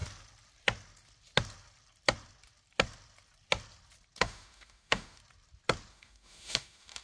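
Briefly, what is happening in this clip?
Condor tomahawk's steel head chopping into the trunk of a small standing tree.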